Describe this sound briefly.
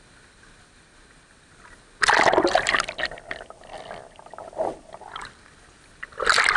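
Water splashing and sloshing close up in three loud bursts.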